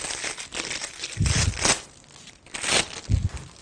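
Thin plastic wrapping crinkling in irregular bursts as a jersey hanger in its clear plastic sleeve is handled, with a couple of soft thumps, about one and a half seconds in and near the end.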